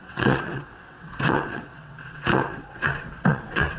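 Knife chopping wild leeks (ramps), single chops about a second apart, coming quicker near the end.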